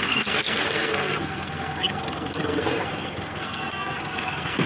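Boat outboard motor running steadily at trolling speed, under wind and water noise, with a sharp knock just before the end.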